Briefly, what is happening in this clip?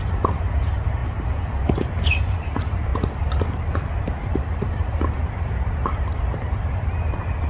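Tennis play on a court: sharp pops of the ball being struck and bouncing, irregularly spaced.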